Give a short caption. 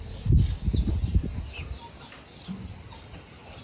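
Soil being added and worked into a plant pot by hand: intermittent scraping and rustling.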